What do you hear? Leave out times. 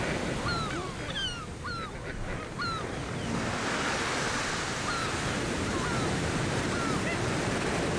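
Surf washing onto a sandy beach, with birds' short chirping calls repeated through the first two-thirds.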